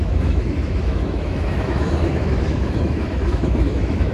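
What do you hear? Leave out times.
Mixed freight train's cars rolling past close by: a steady rumble of steel wheels on the rails.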